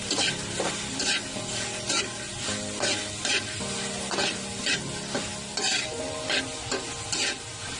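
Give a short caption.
Sliced okra frying in hot oil in a metal wok.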